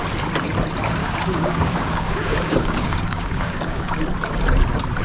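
Small waves lapping against an aluminium boat hull, with wind rumbling on the microphone that gusts louder near the end.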